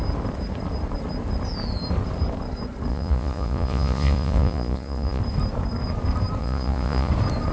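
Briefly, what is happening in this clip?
Wind buffeting the microphone and road rumble while riding an e-bike along a paved road.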